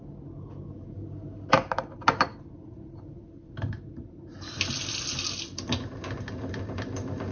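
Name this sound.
water tap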